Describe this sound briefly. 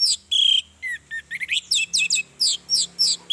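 Orange-headed thrush singing.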